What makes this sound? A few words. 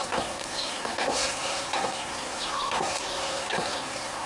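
footsteps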